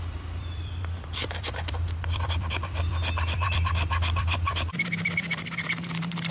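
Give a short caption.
A Swiss Army knife blade scraping and shaving a stick of resinous fatwood in quick, repeated strokes, making fine dust and shavings. Birds chirp steadily behind it.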